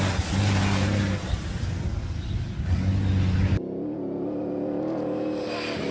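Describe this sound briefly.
Rally truck's engine running hard as it drives past at speed, with dust and tyre noise. After an abrupt cut comes engine sound that rises and falls in pitch as it revs.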